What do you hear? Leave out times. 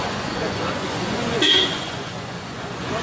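Crowd of street demonstrators: a steady hubbub of many voices, broken by four short, loud, shrill sounds.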